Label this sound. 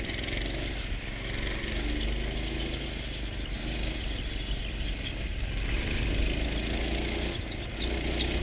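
go-kart engine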